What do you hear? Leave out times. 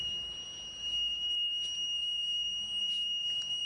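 Starter solenoid on a Kohler 30 kW diesel standby generator chattering in a fast buzz of clicks while the engine fails to crank.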